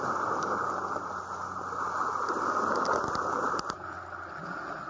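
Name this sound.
sea waves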